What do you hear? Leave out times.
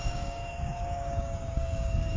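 Electric ducted fans of an RC flying wing running at high power, a steady high-pitched whine that slowly fades as the plane climbs away.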